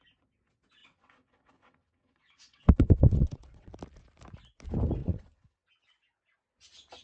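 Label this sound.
cockatiel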